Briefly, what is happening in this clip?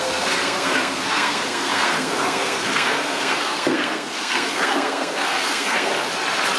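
Sliced onions frying in a large pot of hot oil: a steady sizzle full of crackles and pops.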